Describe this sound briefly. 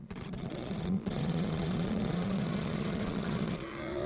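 Drift cars sliding through a Formula Drift run, their engines revving up and down hard at high rpm over a hiss of spinning, smoking tyres.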